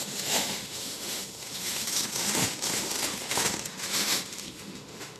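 A thin clear plastic bag crinkling in repeated bursts as a ball of fufu is unwrapped from it and slid onto a plate, dying down near the end.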